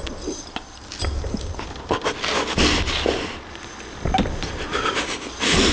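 A man breathing, with two long noisy breaths about three seconds apart and scattered clicks and rustles in between.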